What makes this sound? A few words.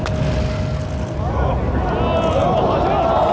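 golf shot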